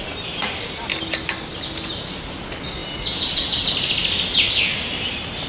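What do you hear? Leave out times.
A few sharp metallic clicks of parts and tools as a downhill bike's front wheel is fitted into the fork and its through-axle is turned with an Allen key, over a steady background hiss.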